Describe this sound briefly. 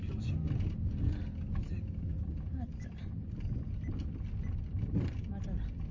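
Car driving over a rough gravel dirt road, heard inside the cabin.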